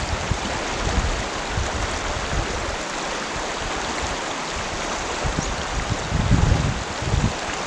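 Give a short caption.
Shallow, rocky mountain creek running steadily over stones in a constant rushing babble.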